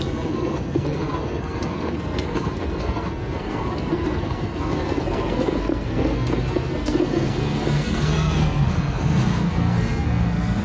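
City street traffic, cars passing on the avenue, as a steady rumble. A low engine hum grows stronger over the last few seconds.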